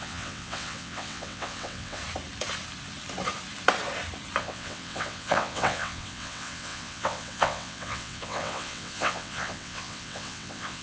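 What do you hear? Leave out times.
Fried rice sizzling in a frying pan while a spatula scrapes and taps against the pan, stirring and turning it, in irregular strokes.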